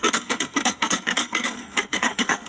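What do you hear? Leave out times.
Small Langur Burja dice rattling and clacking inside an upturned plastic mug held against a plate as it is shaken.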